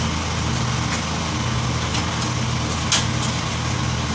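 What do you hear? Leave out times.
Steady low machine hum with a slow, even pulse throughout, and a few sharp metal clicks and taps from hand tools working on a small engine being assembled.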